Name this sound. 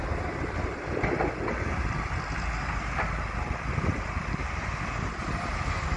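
excavator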